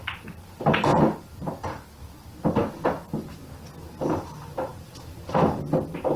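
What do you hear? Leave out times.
Break shot on a pool table with red and yellow balls.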